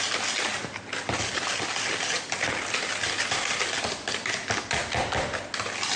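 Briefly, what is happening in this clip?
Wire balloon whisk beating a runny mixture of melted butter, brown sugar and egg in a plastic bowl: a fast, continuous clicking and tapping of the wires against the bowl, pausing briefly a few times.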